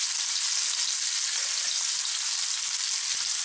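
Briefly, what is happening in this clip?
Dried fish laid into hot mustard oil in a frying pan.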